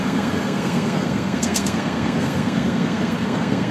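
Steady airflow noise of a laboratory biosafety cabinet's blower running, with a brief click a little under two seconds in.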